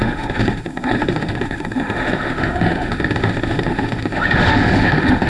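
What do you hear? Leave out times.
Traxxas Stampede radio-controlled truck driving through snow, its motor and gears whining steadily as heard from a camera mounted on the truck.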